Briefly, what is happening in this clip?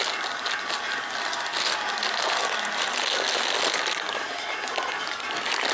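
Clear plastic packaging crinkling and rustling as hands pull and handle it, unevenly.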